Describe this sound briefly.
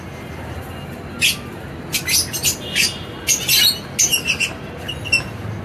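A flock of lovebirds calling with short, shrill chirps, coming in irregular clusters with a few brief quieter gaps.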